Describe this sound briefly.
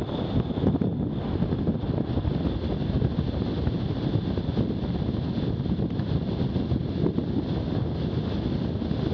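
Wind buffeting the microphone of a bicycle-mounted camera on a fast road descent: a loud, steady, rumbling rush.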